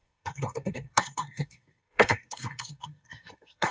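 Typing on a computer keyboard: a quick run of keystrokes in uneven bursts, with a short pause a little under two seconds in.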